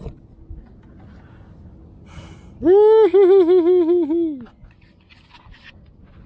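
A man's wordless vocal call, a long wavering hum or 'ooo' lasting about two seconds, starting about two and a half seconds in. It rises at the start, warbles several times and falls away at the end. A few light knocks of handling come right at the start.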